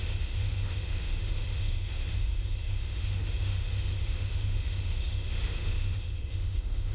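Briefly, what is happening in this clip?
Car driving along a paved road, picked up by an action camera mounted on the outside of the car: a steady low rumble of road and wind noise.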